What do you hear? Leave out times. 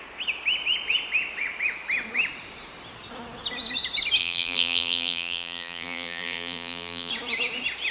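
Songbirds singing: a dense chorus of quick chirps and trills, several birds overlapping.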